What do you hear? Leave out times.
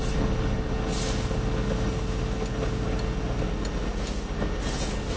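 Steady low drone of a cargo ship's running machinery with a constant hum, and a few short hisses over it.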